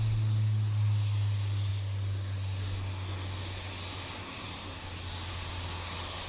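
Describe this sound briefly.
Boeing 787-9 Dreamliner's GEnx jet engines at taxi power, a steady high whine over a hiss.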